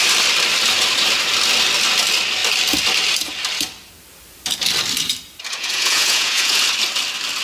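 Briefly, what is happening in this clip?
Die-cast Hot Wheels cars rolling down the plastic ramps of a toy garage playset.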